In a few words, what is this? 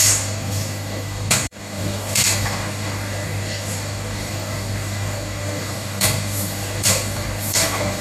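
microwave oven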